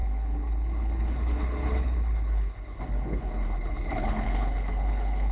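Pit bike's single-cylinder engine running under way through a turn, heard from an onboard camera with wind buffeting the microphone. The sound drops briefly about halfway through.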